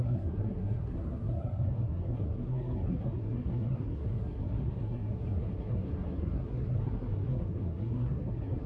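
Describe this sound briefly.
Steady low rumble of a car moving at highway speed, heard inside the cabin: tyre and engine noise with no distinct events.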